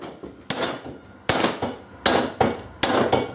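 Hammer blows on a race bearing driver, knocking a sealed ball bearing into the hub of a Yamaha FZR600 rear wheel. A few light taps, then five heavy metallic strikes about three-quarters of a second apart.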